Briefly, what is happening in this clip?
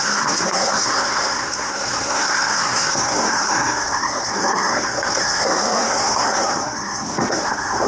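Water splashing.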